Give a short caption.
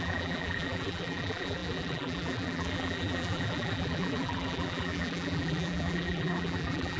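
Steady rumble of road traffic, with a thin, high, steady tone running over it.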